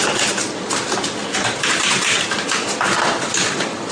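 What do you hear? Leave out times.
Toothbrush scrubbing the plastic floor head of a Shark cordless stick vacuum, a continuous scratchy rubbing, with a few sharp knocks of plastic against the countertop.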